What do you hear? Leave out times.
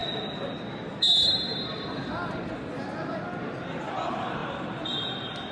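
Wrestling referee's whistle, several short shrill blasts over gym chatter.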